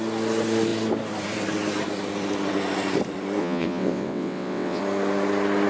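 An engine droning steadily, its pitch shifting a couple of times, with wind buffeting the microphone.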